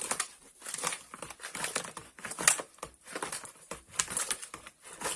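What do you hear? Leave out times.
Cling film stretched over a plastic bowl crinkling as the bowl is shaken to coat chicken drumsticks in sauce, the drumsticks sliding and knocking inside.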